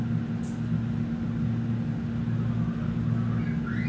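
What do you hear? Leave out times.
A steady low hum.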